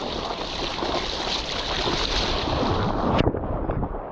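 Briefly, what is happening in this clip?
Seawater rushing and splashing around a water-level action camera, with wind buffeting the microphone as a low rumble.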